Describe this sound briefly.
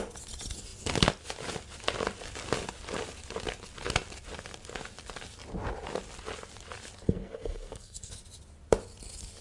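Blocks of gym chalk crunching and crumbling as hands squeeze and break them in a bed of loose chalk powder. Irregular sharp cracks come as pieces snap, with a dry gritty rustle between them.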